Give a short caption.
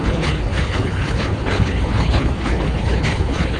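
Metal lathe running while it turns a steel truck axle shaft: a steady, loud mechanical rumble with many irregular clicks and rattles from the machine and the cutting.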